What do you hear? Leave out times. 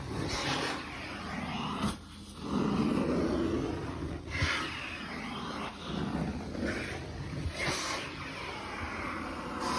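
Hot-water carpet extraction: the vacuum of a carpet cleaning machine pulls air and water through the stair tool and its hose, a continuous rushing with a wavering pitch.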